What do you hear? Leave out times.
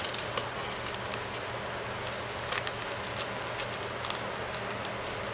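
Plastic packing straps rubbing and clicking as a red strap is threaded through a woven strap base by hand.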